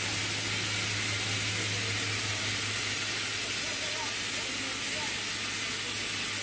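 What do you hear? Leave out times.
FDY yarn spinning and drawing machine running: a steady hiss with a low hum underneath.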